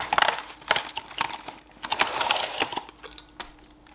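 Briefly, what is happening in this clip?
Cardboard advent calendar being handled close to the microphone: its paperboard window flaps pressed and folded back, giving a run of short crinkles and taps.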